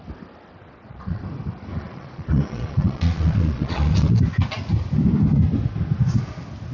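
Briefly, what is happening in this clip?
Plastic frames of a motorcycle foam air filter being handled and pressed together around the oiled foam element, giving soft irregular knocks, rubbing and a few sharper clicks as the frames snap into place.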